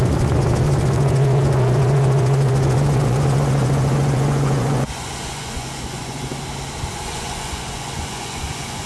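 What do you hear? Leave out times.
Steady engine drone of an aircraft heard from on board: a low, even hum with a few higher steady tones.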